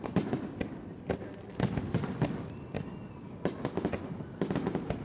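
Aerial firework shells bursting in quick succession: a dense, irregular series of bangs, several a second.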